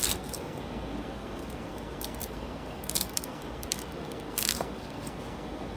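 Knife blade skimming under a 3D-printed plastic raft to peel it off the printed part: a few short, scattered scrapes and clicks of blade on plastic over a steady background hum.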